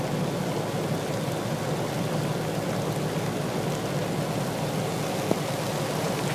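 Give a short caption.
Steady rain falling, an even hiss with an occasional sharp drop.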